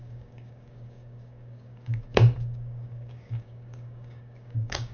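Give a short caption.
Bowman Draft chrome baseball cards being handled and sorted: cards slid and flicked against each other, with a few sharp taps, over a steady low hum.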